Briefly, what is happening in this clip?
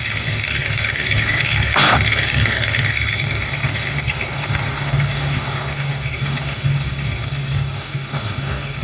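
Model Stirling hot-air engines running with a steady soft mechanical whir.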